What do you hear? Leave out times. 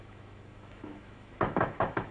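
Rapid knocking on a door.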